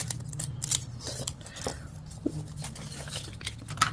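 Thin white protective wrapping being pulled off a new GoPro HERO9 Black action camera by hand: irregular crackling and rustling with a few sharp snaps.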